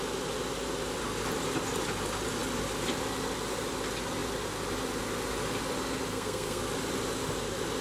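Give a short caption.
Backhoe loader's diesel engine running steadily.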